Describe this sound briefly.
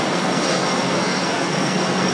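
Steady loud drone of heavy industrial machinery.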